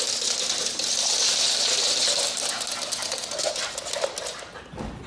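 A small French bulldog's claws scrabbling and pattering on a hardwood floor as it dashes about: a dense run of fine rapid clicks for about four seconds, fading away near the end.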